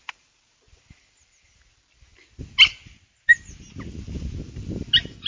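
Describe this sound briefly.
Poodle and Maltese puppies playing rough.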